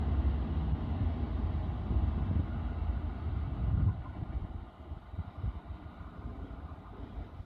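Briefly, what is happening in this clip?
Two-car Lint diesel train pulling away.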